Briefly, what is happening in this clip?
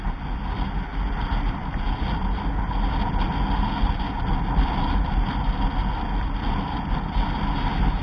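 Steady noise of a vehicle at road speed: engine and tyre noise with wind rushing over the microphone.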